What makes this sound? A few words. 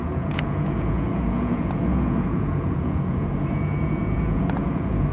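bus engine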